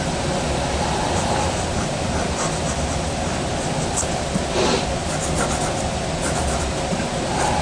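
Mechanical pencil scratching on drawing paper in short sketching strokes, faint, with two sharper strokes about four and five seconds in.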